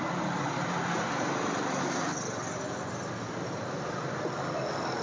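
Steady road traffic noise, its hiss easing a little about halfway through, with two light clinks of a steel ladle near the end.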